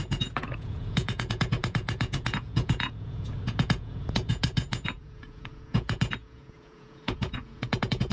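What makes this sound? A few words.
power tool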